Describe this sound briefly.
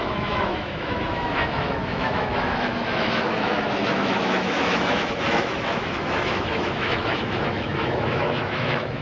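Dassault Mirage 2000 jet passing overhead, its single turbofan engine loud throughout.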